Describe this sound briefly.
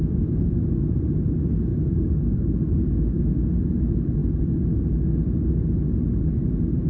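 Boeing 737-700 heard from inside the cabin on its takeoff roll and liftoff: its CFM56-7B engines at takeoff power make a loud, steady rumble.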